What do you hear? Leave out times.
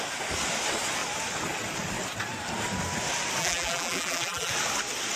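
Fast, turbulent river water rushing and churning among broken ice slabs, with wind buffeting the microphone.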